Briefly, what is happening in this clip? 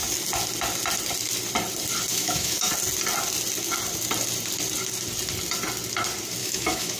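Chopped onion and green chili sautéing in oil in a frying pan, a steady light sizzle as the onion browns, while a wooden utensil stirs them and taps and scrapes against the pan many times.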